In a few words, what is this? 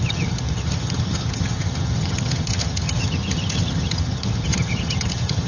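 campfire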